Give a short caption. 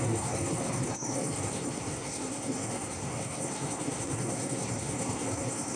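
Automatic toilet paper rewinding machine running with a steady mechanical noise.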